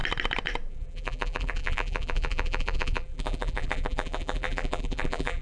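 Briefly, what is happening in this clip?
Typing on an Epomaker GK68XS 65% keyboard with Akko CS tactile switches and Akko ASA keycaps, dampened with PE foam and StP 5k.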